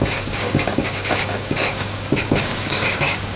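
Pencil writing on paper: faint, irregular scratching strokes and light ticks of the point as a line of algebra is written out.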